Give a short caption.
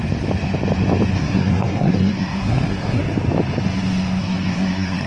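Kubota DC70 combine harvester's diesel engine running steadily while harvesting rice, a constant low hum.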